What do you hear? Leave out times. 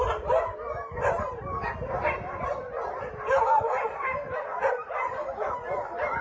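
A large pack of shelter dogs barking all at once, many voices overlapping in a continuous chorus that never lets up.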